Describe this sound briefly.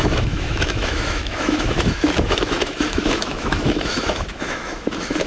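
Nukeproof mountain bike riding down a dry dirt trail: tyres rolling over dirt and roots under a steady low rumble, with many small knocks and rattles from the bike and the bouncing camera over the bumps.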